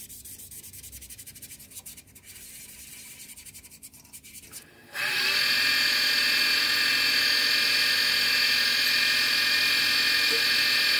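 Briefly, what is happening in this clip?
Wood lathe running at speed while sandpaper rubs on the spinning wooden spoon handle: a steady motor whine with a hiss of sanding on top.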